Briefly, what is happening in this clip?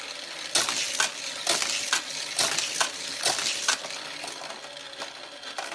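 Die-cast toy car running around a Hot Wheels plastic loop track.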